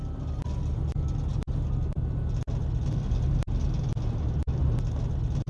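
Low, steady engine rumble of a large ferry moored at the quay, broken by brief dropouts about twice a second.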